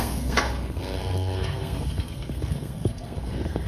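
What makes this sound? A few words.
cow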